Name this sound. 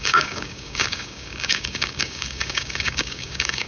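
slime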